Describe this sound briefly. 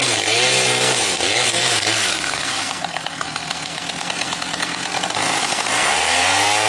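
Sachs Dolmar 166 two-stroke chainsaw cutting through a thick log under load, on a freshly rebuilt top end.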